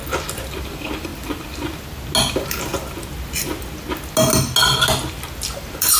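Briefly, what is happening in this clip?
Metal fork and spoon clinking and scraping against a ceramic plate during a meal of noodles in gravy. The sharp clinks come in scattered clusters, with quieter stretches between them.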